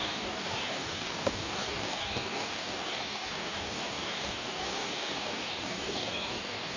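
Steady rush of a forest stream flowing, with a high pulsing buzz and short rising chirps repeating every second or so above it.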